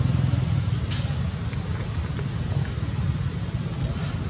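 Insects buzzing in one steady, high, unbroken tone, over a steady low rumble.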